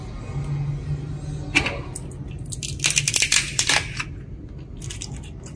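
Walnut shells being cracked and picked apart by hand: a sharp snap about one and a half seconds in, then a quick run of loud brittle cracks and crackles, easing to a few small clicks near the end.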